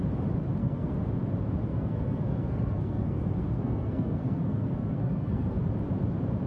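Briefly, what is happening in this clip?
Cabin noise of an N700-series Shinkansen at speed: a steady deep rumble of wheels and air rushing past while the train runs through a tunnel.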